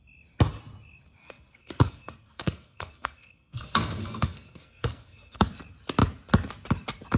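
Basketball dunk on a driveway hoop: sharp thuds of the ball bouncing and feet on the pavement, then a rattling clang of the rim and backboard about halfway through, followed by a quicker run of bounces and steps.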